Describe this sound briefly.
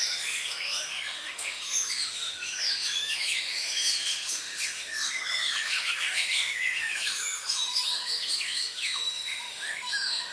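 Several caged white-rumped shamas (murai batu) singing against each other at once: a dense chorus of overlapping whistled phrases and rapid rattling notes.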